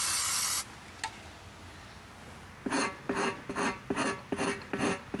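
Aerosol pre-buff cleaner sprayed onto a tire's inner liner in one hiss of about a second, a click, then a hand scraper rasping over the wet rubber in short repeated strokes, about two or three a second, starting about two and a half seconds in: the liner being scraped clean of the mold-release silicone left from manufacture.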